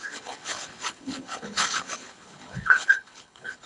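Marker pen writing on a whiteboard: a string of short, faint scraping strokes, with a slightly louder squeaky stroke about three seconds in.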